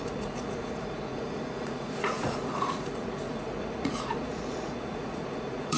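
A metal half-cup measuring cup knocking and clinking as soft filling is scooped and dropped onto dough. There are a few light knocks, with a sharper clink near the end, over a steady room hum.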